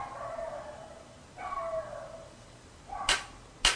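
A dog whining twice, then giving two short, sharp yips about half a second apart near the end, the second the loudest.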